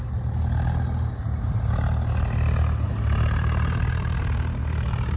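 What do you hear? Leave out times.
Farm tractor's diesel engine running steadily under load as it pulls a loaded trailer through deep mud.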